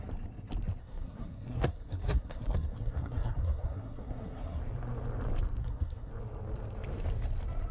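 Mountain bike riding fast over a dirt singletrack: a steady low rumble of wind on the microphone and tyres on the ground, broken by frequent sharp knocks and rattles as the bike hits bumps.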